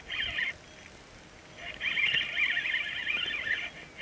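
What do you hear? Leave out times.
Fishing reel being cranked.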